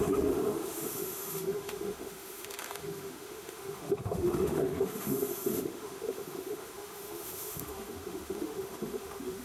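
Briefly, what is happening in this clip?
Underwater scuba breathing through a regulator.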